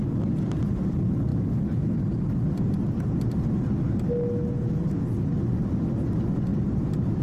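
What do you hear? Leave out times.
Cabin noise in an Airbus A330-200 climbing just after liftoff: a steady, loud, low roar of the engines at takeoff power and rushing air.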